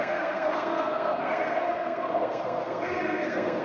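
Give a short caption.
Men's voices shouting from ringside during a boxing bout, continuous throughout.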